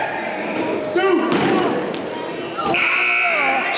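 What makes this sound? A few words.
scoreboard horn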